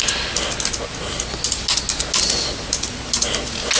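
Computer keyboard being typed on: a string of light key clicks at an uneven pace as a word is entered.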